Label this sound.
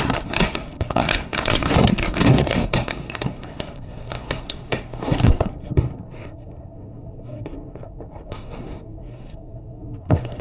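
plastic packaging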